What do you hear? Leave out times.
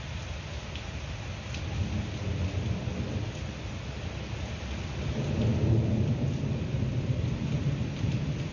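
Heavy rain falling steadily on trees and grass.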